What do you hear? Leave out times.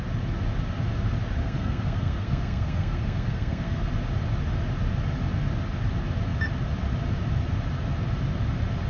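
Steady low rumble with a faint even hum inside a GM full-size truck's cabin, from the idling engine and the climate-control fan.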